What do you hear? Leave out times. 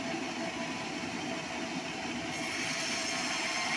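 A sawmill band saw runs with a steady hum, its blade ripping lengthwise through a log.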